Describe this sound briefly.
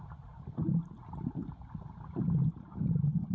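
Underwater pool sound picked up by a submerged phone: a steady muffled rumble with low gurgles and thuds from people holding their breath under the water.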